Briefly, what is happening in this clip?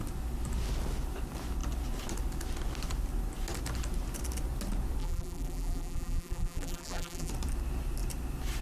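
Typing on a computer keyboard.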